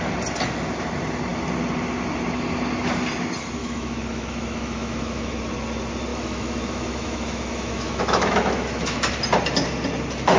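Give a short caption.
A motor or engine running steadily with a constant hum, swelling a little in places.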